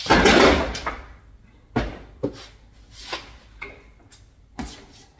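Washed raw goat meat chunks tipped from a plastic basin into a large metal pan: one loud wet slide and clatter of meat landing about half a second in, then a handful of lighter, separate knocks as the pieces settle and the basin is handled.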